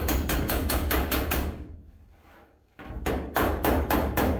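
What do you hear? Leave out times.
A steady hum with a faint held tone while the patch seam in the van's sheet-steel side panel is TIG welded.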